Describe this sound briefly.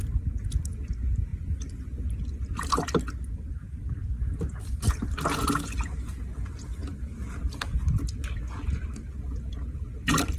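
Water lapping and dripping against shoreline rocks over a low steady rumble, with scattered short clicks and rustles from handling fishing tackle and a caught fish.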